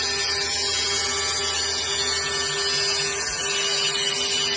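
CNC mill's 87 mm two-insert face mill facing a plank of hard desert ironwood: a steady machine hum with one constant tone running through it and an even cutting noise.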